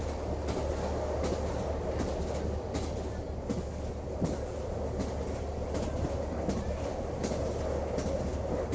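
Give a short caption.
Train running along the track.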